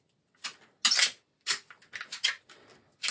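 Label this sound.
air rifle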